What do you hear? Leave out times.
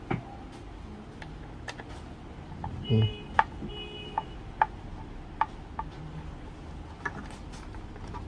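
Small plastic and metal handling noises while a plastic rain hood is screwed onto a bullet-style Wi-Fi security camera.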